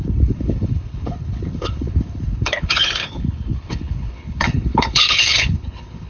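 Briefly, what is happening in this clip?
Small metal char tins and their lids clinking and tapping together as they are handled on a wooden board.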